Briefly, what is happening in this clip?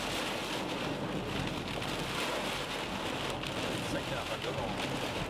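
Torrential rain pelting a car's windscreen and roof, heard from inside the cabin: a dense, steady hiss with no let-up.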